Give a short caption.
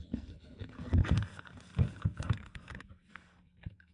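Handling noise as a handheld camera is moved about in a truck's sleeper cab.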